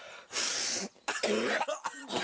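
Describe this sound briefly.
A man coughing and hawking in several harsh bursts.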